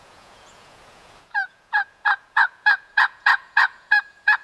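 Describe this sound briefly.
Turkey yelping.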